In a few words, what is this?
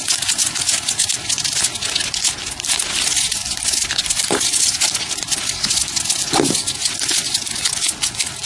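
paper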